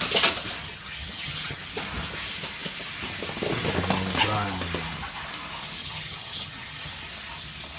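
Toy poodles' claws clicking on a laminate floor as they run, with a short, low vocal sound that bends in pitch about four seconds in.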